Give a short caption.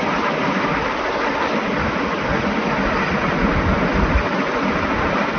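Steady rushing background noise with an unsteady low rumble and no distinct events.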